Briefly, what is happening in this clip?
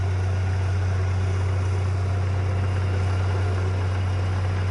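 Heavy diesel engine of earthmoving machinery running steadily at an even speed, its deep low tone the loudest part.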